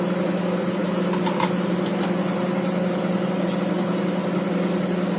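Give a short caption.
A steady low electrical hum with a few light, scattered taps and clicks of a plastic fork against a plastic microwave pot as a casserole is stirred.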